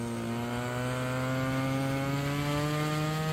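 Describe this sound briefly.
Small fuel-burning engine of a radio-controlled model airplane running in flight.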